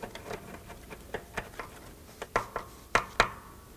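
A nut driver working screws in and out of a washer's brake stator: scattered light clicks and taps, with four sharper clicks between about two and a half and three and a half seconds in.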